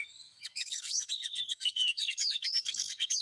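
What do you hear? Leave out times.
Oriental magpie-robins (kacer) singing: a dense, fast run of varied whistles and chattering notes, almost without a break, with a few short pauses.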